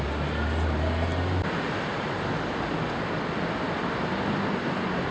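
Outdoor city street noise: a steady rush of wind and traffic, with a low hum under it that stops about one and a half seconds in.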